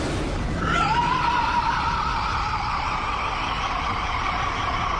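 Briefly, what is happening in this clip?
Vasto Lorde monster roar from the English dub.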